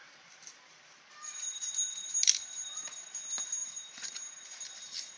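Cardboard packaging being handled and opened, with crackling and a string of sharp ticks and snaps, the loudest about two and a half seconds in. From about one and a half seconds in, a steady high-pitched ringing tone runs underneath.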